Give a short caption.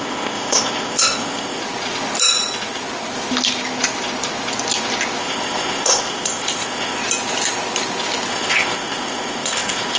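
Metal spoon clinking against a glass mixing bowl while stirring batter.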